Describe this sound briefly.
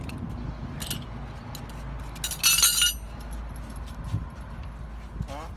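Steel pipe wrenches working a threaded joint on a BQ double-tube core barrel: a run of metal clicks and clinks as the jaws grip and turn the tube.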